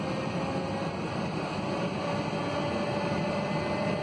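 Scania DC9 five-cylinder diesel engine of a Scania K230UB city bus running steadily, heard from inside the passenger cabin, with a thin whine that rises slightly in pitch about halfway through and then holds.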